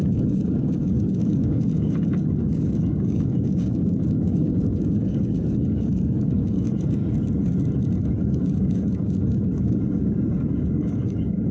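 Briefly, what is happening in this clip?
Jet airliner's landing roll heard from inside the cabin: a steady loud low rumble of the engines and the wheels on the runway, with the ground spoilers raised on the wing.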